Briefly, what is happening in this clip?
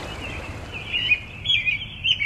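Outdoor forest ambience: a steady rushing background noise with faint small-bird chirps.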